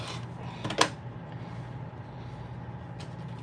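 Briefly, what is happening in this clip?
Rotary cutter and ruler being handled on a cutting mat: a short scraping sound.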